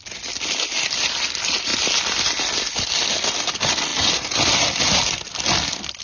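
Plastic wrapping around a Happy Meal minion toy crinkling and tearing as it is pulled open by hand, in an irregular run of crackles that eases off near the end.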